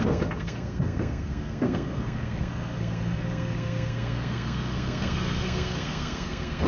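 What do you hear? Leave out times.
Hitachi Zaxis 470R hydraulic excavator's diesel engine running steadily under load.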